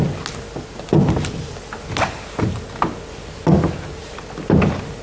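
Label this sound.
footsteps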